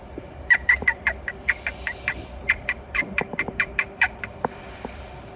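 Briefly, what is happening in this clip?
Great tit nestlings begging in the nest.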